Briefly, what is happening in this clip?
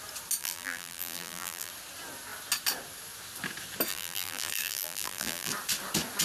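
Pestle pounding in a mortar to make chili sauce.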